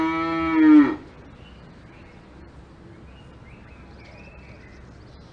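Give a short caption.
Cows mooing.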